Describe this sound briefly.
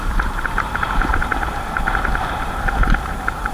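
Mountain bike coasting down a rough dirt trail.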